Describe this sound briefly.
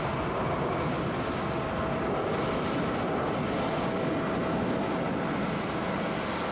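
Airbus A340-300's four CFM56-5C turbofan engines at takeoff thrust as the jet climbs away just after rotation: a loud, steady roar with a faint steady whine in it.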